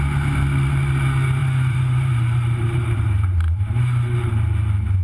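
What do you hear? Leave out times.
Legend car's Yamaha four-cylinder motorcycle engine heard from onboard at racing speed.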